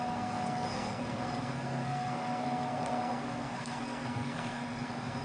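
Steady low background hum with a few faint steady tones, the room noise of a quiet indoor recording. There is a faint tick a little past three and a half seconds in.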